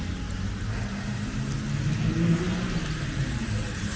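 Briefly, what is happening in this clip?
Street traffic.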